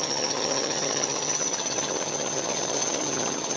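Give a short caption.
Class 20 diesel locomotive's English Electric 8SVT engine working hard on the move, with its throbbing 'chopper' beat and a high turbocharger whistle.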